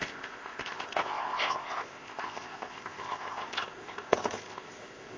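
Handling noise of a handheld camera being moved and set in place: irregular scrapes, clicks and rattles, with a sharp cluster of clicks about three-quarters of the way through, then a faint steady hum.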